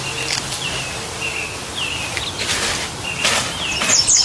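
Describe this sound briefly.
Songbirds singing.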